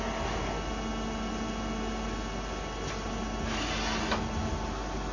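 Takisawa EX-310 CNC lathe running, a steady machine hum with a constant low tone as the tool turret moves, and a short hiss about three and a half seconds in.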